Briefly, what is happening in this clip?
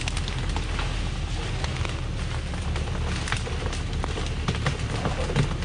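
Thaco Foland truck reversing over cut acacia branches.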